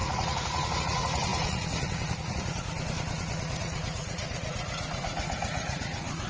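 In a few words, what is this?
power tiller engine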